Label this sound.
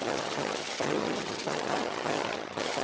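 fireworks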